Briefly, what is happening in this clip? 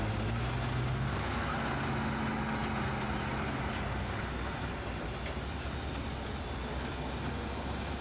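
Car engine and road noise heard from inside the moving car.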